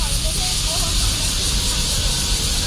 甲蟲公園, Zhongli Dist., Taoyuan City - in the Park
in the Park, traffic sound, Cicadas, Garbage clearance time, Binaural recordings, Sony PCM D100+ Soundman OKM II